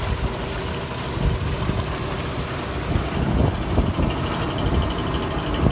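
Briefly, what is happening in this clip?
Field-tile drainage pump running: a belt-driven electric motor runs steadily while water gushes out of a PVC discharge pipe and splashes into the ditch. This is the float-switched pump emptying the collection pit that the field tile drains into.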